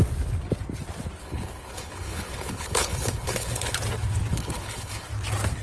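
A cauliflower plant being handled at harvest: its leaves and stalk give a scattering of sharp snaps and clicks, the loudest about three seconds in, over a low steady rumble.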